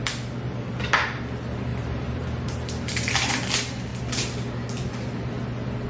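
Plastic seasoning shaker being opened and handled: a few sharp clicks, and a burst of scratchy crinkling about two and a half seconds in.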